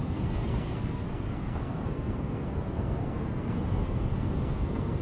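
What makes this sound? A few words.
sea waves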